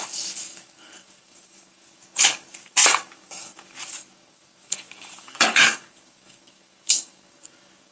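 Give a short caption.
Unboxing by hand.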